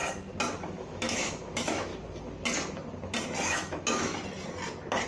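Wooden spatula stirring and scraping thick masala paste around a non-stick kadai as it fries, in a run of short scraping strokes about one every two-thirds of a second.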